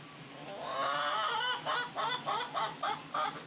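Domestic hen talking: a drawn-out call rising in pitch about half a second in, then a run of about seven short clucking notes, roughly three a second, which stops shortly before the end.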